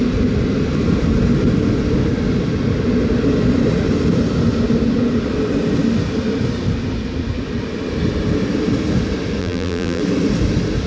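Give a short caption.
A train running through a railway station, its wheels on the rails making a steady rolling rumble.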